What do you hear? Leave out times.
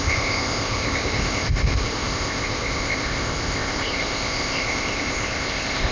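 Steady outdoor ambience under a continuous high insect drone, with faint short chirps now and then.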